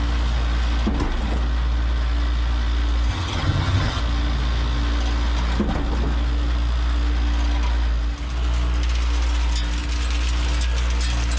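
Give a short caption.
Concrete pump truck (57-metre Alliance boom pump) running at working speed while being water-primed: a loud, steady diesel-and-hydraulic drone.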